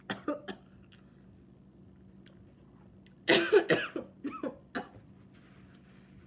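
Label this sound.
cough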